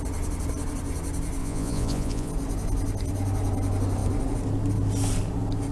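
Coloured pencil scratching lightly on paper in short strokes as white is worked into a drawing, with a slightly stronger stroke a little after five seconds in. A steady low hum runs underneath.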